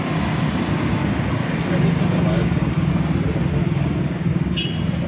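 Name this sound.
street traffic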